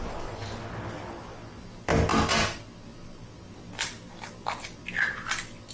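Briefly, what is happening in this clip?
Raw eggs being beaten in a stainless steel bowl.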